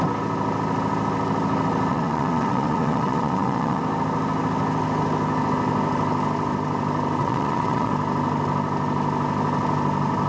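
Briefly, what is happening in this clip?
Single-engine light aircraft's piston engine and propeller running steadily at low power.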